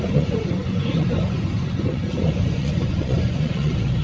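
Vehicle engine running steadily, a low drone heard from inside the cabin while driving.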